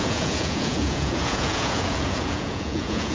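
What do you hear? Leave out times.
Norfolk Southern freight locomotive's horn sounding for a road crossing: the tail of one blast.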